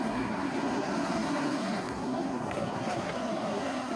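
Handheld gas jet torch burning with a steady rushing hiss as its blue flame is played over a motherboard, with a few faint sharp ticks in the second half.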